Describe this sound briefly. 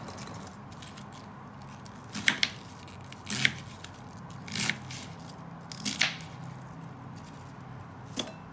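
Kitchen knife slicing through cabbage and green onion stalks, striking a bamboo cutting board with sharp knocks.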